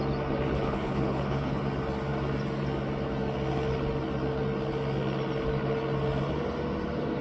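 Farm tractor's diesel engine running steadily under load while it pulls a harrow through a flooded rice paddy, puddling the mud.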